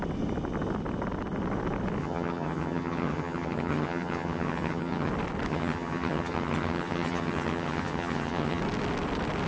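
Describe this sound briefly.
Madrid Metro series 8000 train running through a tunnel, heard from inside the car.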